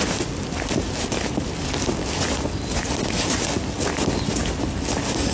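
Footsteps on slushy, icy pavement, an irregular run of short scuffing steps over faint outdoor background noise.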